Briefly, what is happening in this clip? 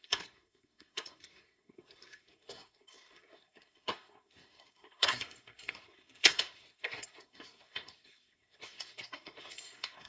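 Hands handling small metal parts and packaging: irregular clicks, knocks and light rattling.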